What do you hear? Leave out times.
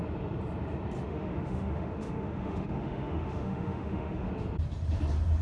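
Passenger train running along the line: a continuous heavy low rumble with wheel and rail noise.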